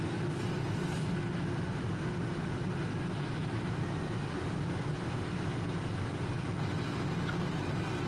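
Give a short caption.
Steady low-pitched background hum and rumble with no distinct events, unchanging throughout.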